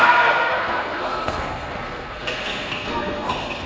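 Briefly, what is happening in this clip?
Basketball bouncing on a gym floor amid the shouting voices of players and spectators in a hall.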